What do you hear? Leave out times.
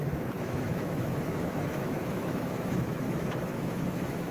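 Heavy rain driven by strong thunderstorm winds, a dense steady rush.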